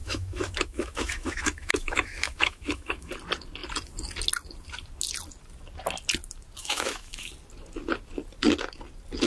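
Close-miked chewing and biting of crispy fried chicken: a dense, irregular run of crunches, with a louder crunch a little before the end.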